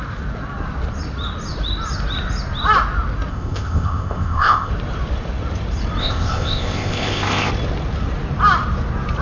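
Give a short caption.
Crows cawing in repeated bouts of short, harsh calls, over a steady low background rumble.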